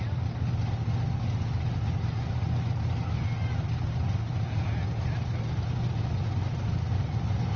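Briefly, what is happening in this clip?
Ford Mustang GT's V8 on a drag-strip pass.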